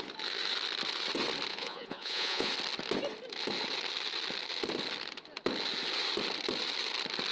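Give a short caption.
Fireworks display at full barrage: a continuous dense crackling, shot through with many sharp bangs.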